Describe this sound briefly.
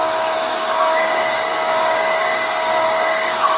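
Surface grinder running steadily, its spindle motor giving a constant hum and whine with a higher tone that comes and goes, as the wheel grinds a Damascus steel plate flat.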